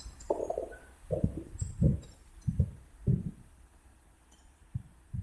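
A tractor pulling a disc harrow through a flooded paddy, its engine a faint steady hum under a run of irregular low rumbling thuds, some every half second and some a second or more apart.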